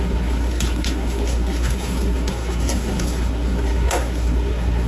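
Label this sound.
spatula stirring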